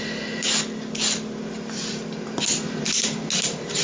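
Vegetable peeler scraping down a carrot in short strokes, about six scrapes at uneven spacing, over a faint steady hum.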